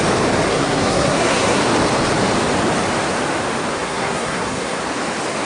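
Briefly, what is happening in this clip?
Sea surf breaking and washing over shoreline rocks.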